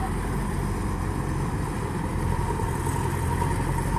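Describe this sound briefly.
JCB backhoe loader's diesel engine running as the machine works, a steady low rumble.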